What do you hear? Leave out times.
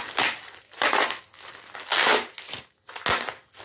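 Clear plastic packaging crinkling and crackling in irregular bursts as it is pulled and worked open by hand, without scissors.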